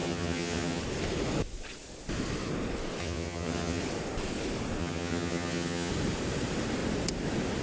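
Ocean surf breaking and foamy wash running up over the sand at the water's edge, a steady loud rush with a brief dip about two seconds in.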